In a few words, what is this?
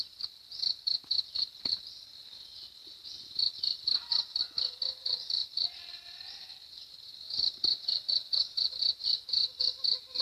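insect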